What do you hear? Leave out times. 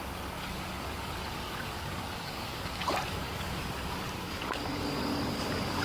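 Shallow stream water running and lapping, with a steady low rumble and a few sharp clicks.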